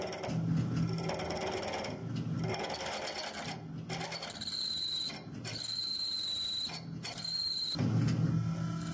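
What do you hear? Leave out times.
A 1/2-inch TiN-coated high-speed-steel twist drill boring 17-4 PH stainless steel in a CNC mill.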